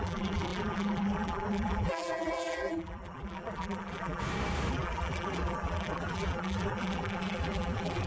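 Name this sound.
train horn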